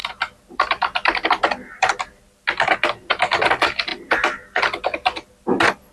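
Typing on a computer keyboard: a quick, uneven run of keystrokes, then one louder click about five and a half seconds in as the edited question is submitted.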